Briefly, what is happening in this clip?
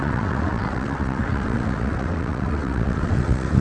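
Downtown street traffic.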